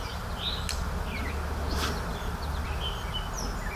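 Small birds chirping in short, quick calls over a low, steady rumble, with two sharp clicks about one and two seconds in.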